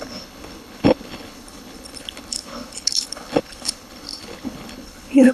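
Mostly near silence with faint handling noise and a few small plastic clicks around two to three seconds in, as a large clip-on ferrite core is fitted loosely around a mains cable.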